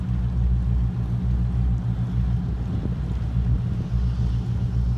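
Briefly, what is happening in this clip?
Work boats' diesel engines giving a steady low drone across the harbor. A few quick runs of three or four short high chirps sound over it.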